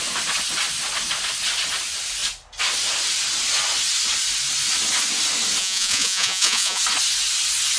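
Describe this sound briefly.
Compressed-air blow gun on a shop air hose hissing steadily as it blows air over clothes and hair.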